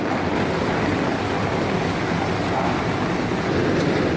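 Steady rain falling on a yard, an even hiss.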